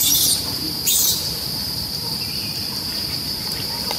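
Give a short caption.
Steady high-pitched insect chorus of crickets, a continuous drone.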